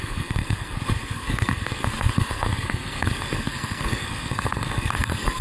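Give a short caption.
Wind rushing past a GoPro and a windsurf board running over chop, with frequent knocks and crackles from the board and the camera housing.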